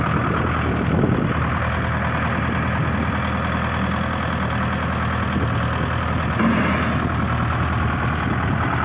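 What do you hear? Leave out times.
Kioti DK4510 compact tractor's diesel engine running steadily as the tractor drives and works its front loader, its pitch rising and falling briefly a few times.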